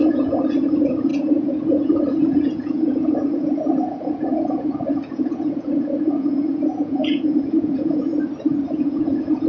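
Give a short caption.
Steady drone of an airliner cabin in flight: engine and airflow noise with a strong low hum.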